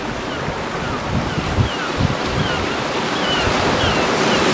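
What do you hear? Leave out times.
Sea waves washing and breaking against a rocky shore.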